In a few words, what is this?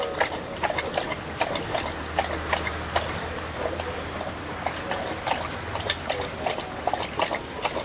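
dog drinking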